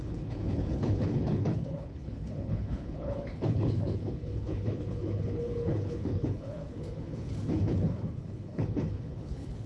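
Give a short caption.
JR West 521 series electric train pulling away and accelerating, heard from inside the front car.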